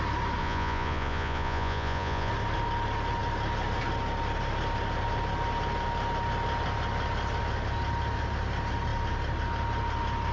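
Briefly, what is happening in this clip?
Peterbilt 379's diesel engine idling steadily, with a steady high-pitched whine running alongside it.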